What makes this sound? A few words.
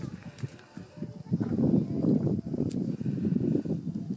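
farm animal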